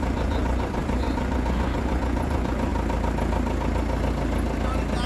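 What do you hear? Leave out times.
Steady low rumble of the old open-backed 4x4 truck's engine idling, under people talking as they settle into the back.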